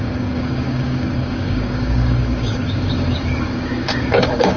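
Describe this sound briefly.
A steady low hum.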